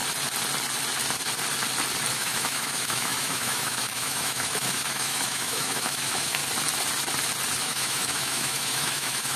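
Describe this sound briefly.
Stuffed squid sizzling in oil in a nonstick frying pan, a steady hiss throughout.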